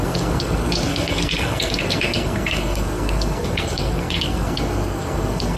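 Hot oil dripping from a mesh strainer of deep-fried rice papdi back into the kadhai, in irregular small ticks and crackles that thin out toward the end as the papdi drain.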